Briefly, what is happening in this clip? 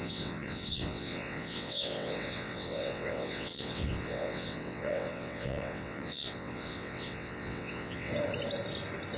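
Small garden songbirds chirping.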